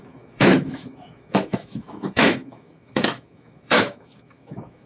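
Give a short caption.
Latches of a Pelican hard plastic case being snapped shut one after another.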